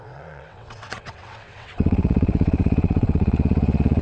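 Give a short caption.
Dirt bike engine heard from the rider's seat while riding over snow-covered ground.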